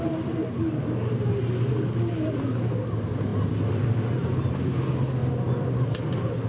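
Racing jet ski engines running hard, their pitch wavering up and down as the craft turn, with water spray and wind on the microphone. A brief click comes near the end.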